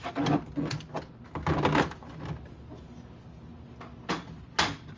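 Hard plastic graded-card slabs clicking and clacking as they are handled and set down: a scatter of sharp clicks in the first couple of seconds, then two separate clacks near the end.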